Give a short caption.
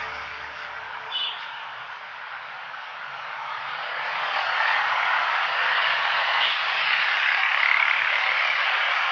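Busy city road traffic.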